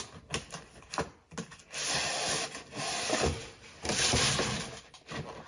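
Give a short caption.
Cardboard boxes being handled and unpacked: rustling and scraping of cardboard with several knocks.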